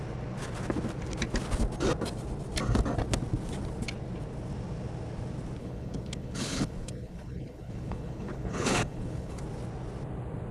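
Cordless drill driving small hinge screws into a wooden doll-armoire door in two short bursts, about six and a half and nine seconds in, after a run of knocks and clicks as the door is handled and held against the hinges.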